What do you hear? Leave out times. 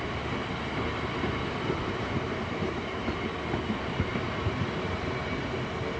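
Freight train of bogie coal hopper wagons rolling past, a steady rumble of wheels on rail.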